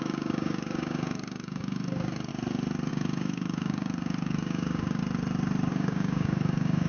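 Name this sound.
lawn tractor engine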